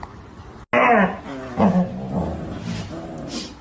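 Adult husky making long, grumbling vocalizations whose pitch bends up and down, starting suddenly about a second in.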